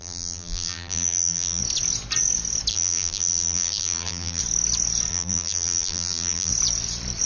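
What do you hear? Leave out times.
Nature ambience.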